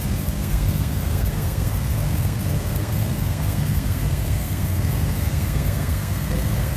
SBG, Cal Xico - Madrugada
Noche de luna llena. Sensación de calma. El perro del vecino se mantiene despierto, gruñiendo de rato a rato. El fondo lo ponen las cigarras y otros insectos nocturnos, que se mezclan con diversos sonidos distantes, apenas discernibles, provenientes de todas direcciones: ladridos, cencerros, aves nocturnas, tráfico, algunas voces...
St Bartomeu del Grau, Spain